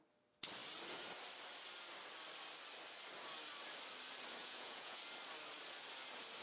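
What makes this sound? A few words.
air grinder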